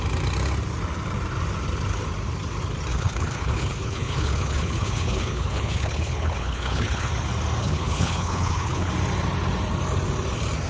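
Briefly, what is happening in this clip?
Diesel engines of several farm tractors, a John Deere and Swaraj 855s, running loud and steady as they drive across the field.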